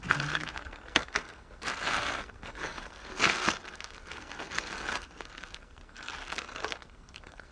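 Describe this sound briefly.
Clear plastic zip-top bags holding loose action figures crinkling and rustling in irregular bursts as a hand rifles through them in a plastic tub.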